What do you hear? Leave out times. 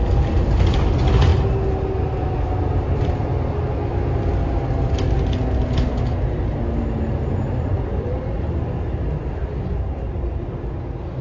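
Scania K320UA city bus heard from inside the cabin while driving.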